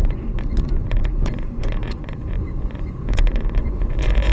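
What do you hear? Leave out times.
Car's engine and tyre noise heard from inside the cabin while driving in city traffic.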